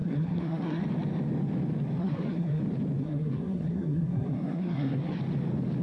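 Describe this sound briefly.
A steady, loud low rumble, like massed boat engines and water noise.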